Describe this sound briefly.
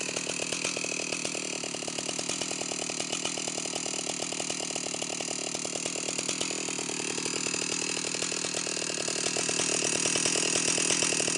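Stihl 048 AV two-stroke chainsaw idling steadily on the ground, not cutting.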